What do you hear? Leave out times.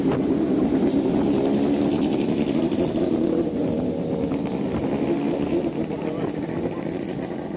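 Racing car engines running loud at close range as hill-climb cars go past the roadside one after another.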